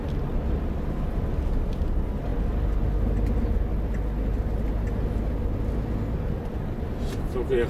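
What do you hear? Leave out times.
Steady drone of a semi-truck's diesel engine with tyre and road rumble, heard inside the cab while cruising at road speed.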